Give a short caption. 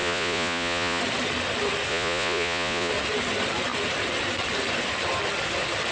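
Spinach and onion pakoras deep-frying in hot oil in a kadhai.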